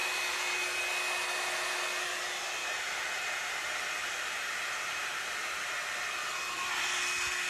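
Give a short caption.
Revlon Salon paddle-brush hair dryer and styler running on its low setting while passed through a section of hair: a steady rush of blown air with a constant whine.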